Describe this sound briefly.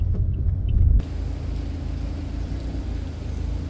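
Low vehicle rumble with the high end muffled, as of road noise from a car.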